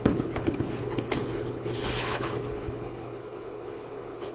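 Light handling noise: a few small clicks in the first second or so and a short scraping rustle about two seconds in, as a copper-clad circuit board is picked up, over a faint steady electrical hum.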